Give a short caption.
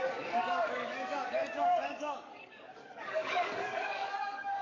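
Indistinct chatter of several voices, echoing in a large gymnasium, with short lulls between stretches of talk.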